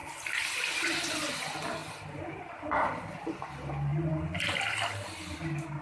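Water poured in a stream into a metal wok of fried spice paste, rushing for about two seconds, then again briefly near the end. A single sharp knock about three seconds in.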